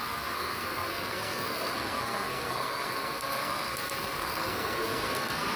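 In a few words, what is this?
model train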